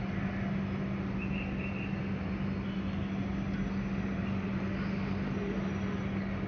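Steady outdoor urban background noise: a constant low hum over an even wash of distant rumble, with no distinct events.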